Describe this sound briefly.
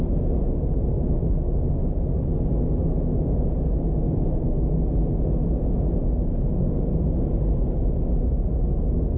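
Mazda MX-5 RF's four-cylinder petrol engine and tyre noise, heard from inside the cabin while driving: a steady low rumble with faint engine tones in it.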